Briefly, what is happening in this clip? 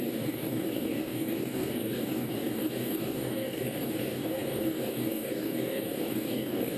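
T-38 Talon jet's engine and airflow noise in steady flight, heard from aboard the aircraft: an even, unchanging roar with a few steady low hums in it.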